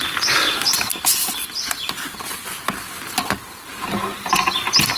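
Handling noise: a scatter of about six sharp clicks with soft rustling in between, the loudest click near the end.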